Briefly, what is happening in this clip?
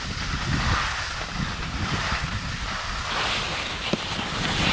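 Skis sliding through soft snow with a steady hiss, with wind buffeting the microphone.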